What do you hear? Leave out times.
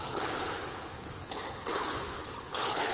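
Squash rally: the ball cracking off rackets and smacking against the court walls and floor, each hit echoing in the court, with short high squeaks of court shoes on the wooden floor.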